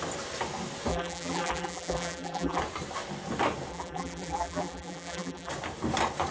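Wooden spoon stirring browned ground meat in a pot: irregular scrapes and knocks against the pot, a louder one about three and a half seconds in, over the steady sizzle of the meat frying.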